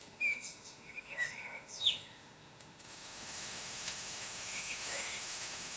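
A small firework tube catches about two and a half seconds in and burns with a steady hiss as it sprays sparks. Before it catches, a few short bird chirps.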